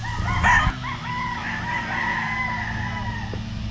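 Gamecock roosters crowing: one long drawn-out crow held for about three seconds, with another crow starting at the very end. A steady low hum of a grass mower's engine runs underneath.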